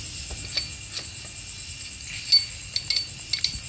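Light metallic clicks and clinks of small steel engine parts being handled at the starter gears beside the flywheel of a Kawasaki KLX 150, a few scattered taps with a sharper clink about two and a half seconds in and a quick cluster near the end.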